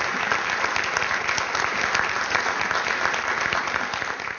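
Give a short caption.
Audience applauding steadily, a dense patter of many hands clapping.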